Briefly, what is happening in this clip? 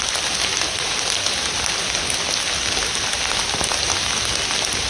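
Rain falling on forest leaves: a faint, steady hiss with many sharp single-drop ticks scattered through it.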